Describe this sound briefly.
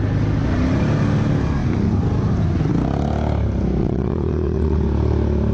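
ATV engine running close up as the quad is ridden over a rough, muddy trail, revving up and falling back with the throttle several times, with some rattling from the machine.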